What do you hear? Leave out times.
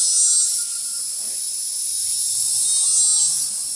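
Insects buzzing in a high-pitched chorus that swells and fades several times, with a few bird chirps.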